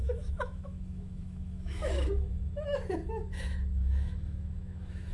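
Chuckling and snickering, with a run of short laughs at first and then a few breathy laughs, over a steady low hum.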